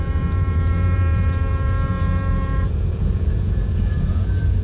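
A ship's horn sounding one long steady blast that cuts off about three seconds in, over a steady low rumble.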